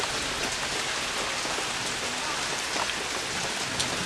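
Rain falling steadily, on the edge between moderate and heavy: an even hiss with now and then a single sharper drop hit.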